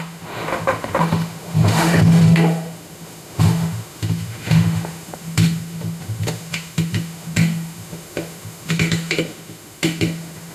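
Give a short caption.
Irregular clicks, taps and scrapes of a white plastic thermostat power converter module and a screwdriver being handled.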